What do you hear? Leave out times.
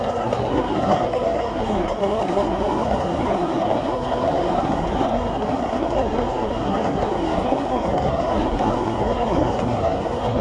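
Steady rush of wind on the camera and wheels rolling over asphalt as an unpowered speed trike runs downhill at race speed. It is a loud, even noise with no engine note.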